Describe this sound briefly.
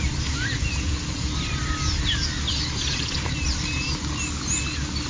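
Many small birds chirping and calling over one another, a dense scatter of short high notes and quick downward whistles, over a faint steady low hum.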